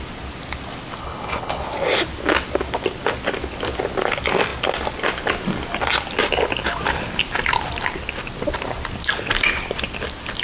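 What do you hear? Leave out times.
Close-miked mouth sounds of a person eating chicken saag and curry with naan by hand: wet chewing, lip smacks and irregular sharp clicks.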